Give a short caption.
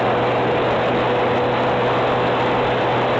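Electric motor and propeller of an FPV model plane running at a steady setting, under a dense, even rushing hiss with a constant mid-pitched hum.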